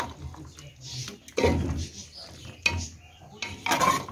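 Metal spoon stirring a thick tripe stew in a metal pressure-cooker pot, knocking and scraping against the pot a few times about a second apart.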